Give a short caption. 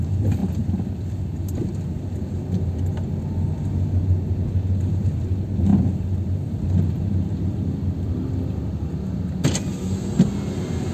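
Car interior noise while driving slowly: a steady low rumble of engine and tyres, with scattered sharp clicks and light rattles from the car's interior.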